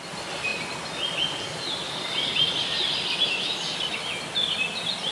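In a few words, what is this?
birds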